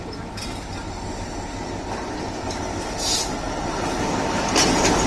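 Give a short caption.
Class M6 diesel locomotive running past at close range.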